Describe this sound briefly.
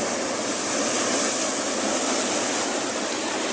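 Big ocean waves breaking and washing in foam over a low rock shelf at the shoreline.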